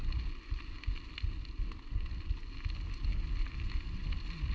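Wind noise on the microphone of a camera on a moving mountain bike, an uneven rumble, with the tyres rolling over a dirt road and scattered small clicks and rattles from the bike.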